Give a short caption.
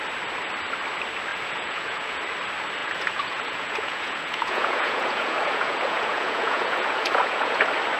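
Small stream running over rocks, a steady rushing heard through a trail camera's microphone.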